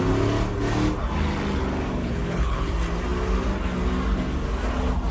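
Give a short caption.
Chevrolet pickup truck's engine revving hard, its pitch climbing and dropping again and again, while it spins doughnuts with its rear tyres spinning and smoking on the asphalt.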